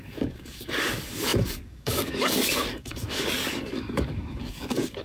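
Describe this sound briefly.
Cardboard microphone box being handled and opened by hand: card sliding and scraping against card, flaps rubbing and a few sharp clicks, in irregular bursts with quieter pauses in between.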